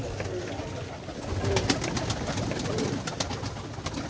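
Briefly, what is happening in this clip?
A flock of domestic pigeons cooing in a small loft.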